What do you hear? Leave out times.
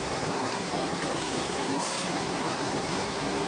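Water rushing steadily over a spillway into a pool, with a few brief knocks.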